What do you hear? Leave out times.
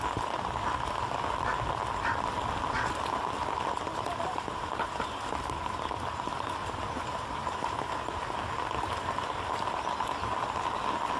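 Steady rain falling on wet ground and puddles, with many scattered sharp drips and taps.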